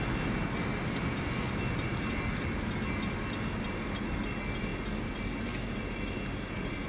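Train running on the rails out of view: a steady, loud rumble of wheels on track with light clicking, easing slightly towards the end.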